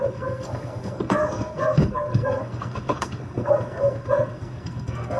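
A dog barking and yipping again and again in short calls, with one sharp knock about one and a half seconds in, the loudest sound.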